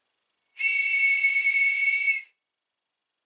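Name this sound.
whistle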